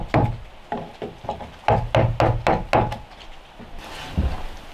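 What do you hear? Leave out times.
Wooden mallet striking a chisel that is cutting into a wooden door jamb.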